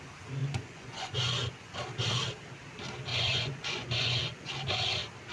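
Round chainsaw file being pushed across the chain's cutters in short, repeated rasping strokes, about one or two a second, as the chain is hand-sharpened.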